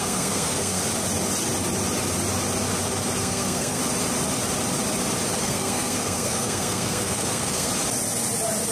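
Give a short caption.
Water from a garden hose spraying onto cars: a steady, loud hiss, with voices in the background.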